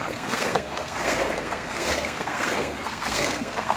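Floodwater sloshing and splashing in an irregular, continuous churn, with wind buffeting the microphone.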